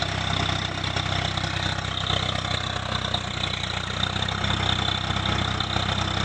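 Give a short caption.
Swaraj 855 FE tractor's three-cylinder diesel engine running steadily at low speed as the tractor crawls through deep mud.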